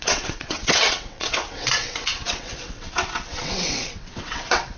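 Thin aluminium foil takeaway container being handled and set on a worktop: irregular crinkles and sharp clicks of the foil, with a louder click about a second in.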